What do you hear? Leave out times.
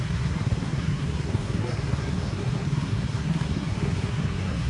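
Motor scooter engines idling in stopped traffic at a red light, a steady low engine sound with no revving.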